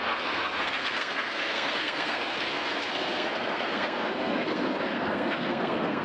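Steady jet noise from a formation of Aermacchi MB-339 jet trainers flying overhead.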